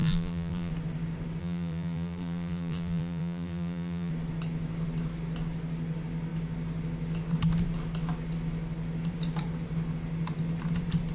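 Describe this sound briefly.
Sparse, irregular clicks of a computer mouse and keyboard over a steady low electrical hum.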